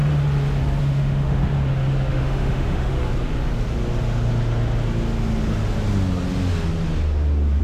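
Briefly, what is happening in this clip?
Off-road vehicle's engine running at a steady pitch as it drives through shallow floodwater, with water splashing up around the wheels.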